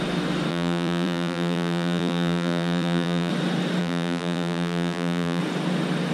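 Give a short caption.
A steady low motor hum over constant traffic-like background noise.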